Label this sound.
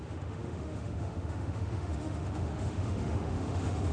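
race car engine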